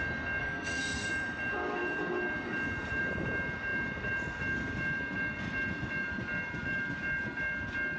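Amtrak passenger coaches rolling past at a grade crossing: a steady rumble and clatter of wheels on rail. Over it runs a continuous high ringing tone from the crossing warning signal, with a brief sharp hiss about half a second in.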